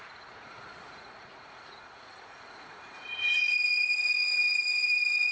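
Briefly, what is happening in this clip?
A BNSF intermodal freight train's well cars rolling past with a steady rumble and occasional clacks.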